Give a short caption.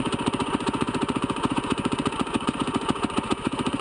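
Off-road enduro motorcycle engine heard close up while riding a trail.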